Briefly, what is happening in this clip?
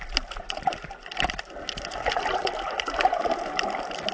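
Underwater sound picked up by a snorkeler's camera: muffled water gurgling and sloshing, with many small irregular clicks throughout.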